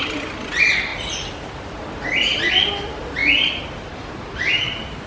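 Aviary finches calling: short, high, nasal calls repeated about once a second, sometimes two in quick succession, about seven in all.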